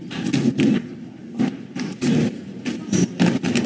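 Indistinct murmur of voices in a meeting room, with scattered knocks and rustles as people settle in.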